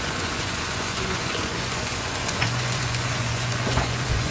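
Potatoes, turkey sausage and freshly poured beaten eggs sizzling steadily in a frying pan.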